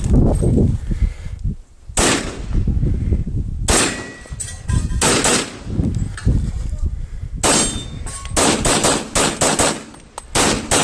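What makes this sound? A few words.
handgun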